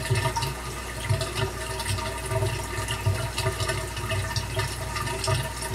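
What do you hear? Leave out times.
Fish room ambience: aquarium water trickling and splashing steadily, over a steady low hum.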